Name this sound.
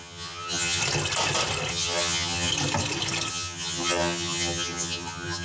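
water tap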